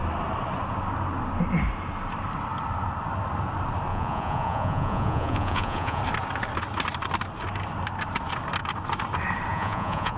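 Steady low rumble of a car with engine or traffic noise around it. From about five and a half seconds in, papers are handled and rustle with many crisp clicks.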